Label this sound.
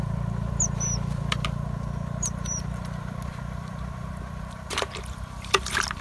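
engine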